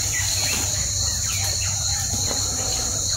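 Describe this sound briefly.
A steady chorus of insects, a continuous high buzz that does not let up, over a low rumble.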